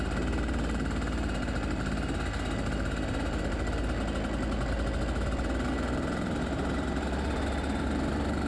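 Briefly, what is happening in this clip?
Racing go-kart engines running hard on a dirt track, the revs rising and falling as the karts come on and off the throttle.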